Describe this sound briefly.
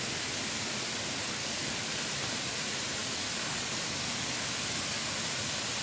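Rushing white water of a mountain stream, a steady, unbroken sound of flowing water.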